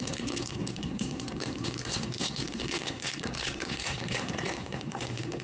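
Black foil wrapper of a Panini Obsidian hobby card pack crinkling in the hands as it is opened. It makes a fast, irregular run of crackles.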